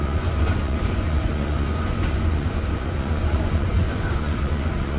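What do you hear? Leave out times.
Leyland Atlantean AN68 double-decker bus under way, its Leyland O.680 diesel engine running with a steady, loud low drone mixed with road noise.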